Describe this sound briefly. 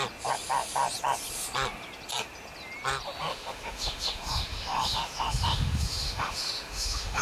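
A flock of domestic geese honking, with many repeated calls coming in bouts.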